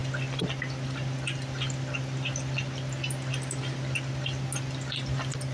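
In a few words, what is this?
cat drinking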